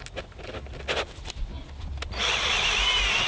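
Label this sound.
drill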